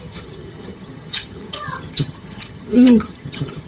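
Close-miked mouth sounds of a person chewing: scattered wet clicks and lip smacks, with a brief hummed vocal sound a little past two and a half seconds in.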